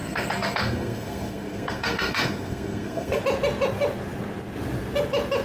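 Alexandrine parakeet making two quick runs of four or five sharp clicks, then two series of four or five short, evenly repeated chattering notes.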